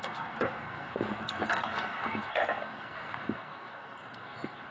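Latch and lid of a lockable side storage compartment in a Chevrolet Silverado 1500's bed, unlocked and lifted open: a few sharp clicks and knocks, the loudest about half a second in and again at two and a half seconds.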